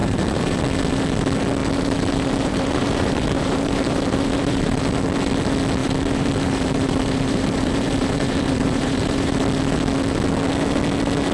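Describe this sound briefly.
Radio-controlled FPV airplane's motor and propeller running steadily in flight, with heavy wind rush over the onboard microphone.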